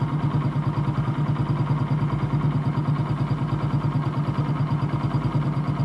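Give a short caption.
Carburetted motorcycle engine idling steadily with a regular pulse while the carburetor's air-fuel mixture screw is turned clockwise, leaning the mixture.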